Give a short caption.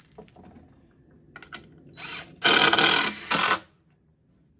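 Power drill driving screws into the corner of a wooden raised-bed box: sharp knocks and clicks of the tool and wood being handled.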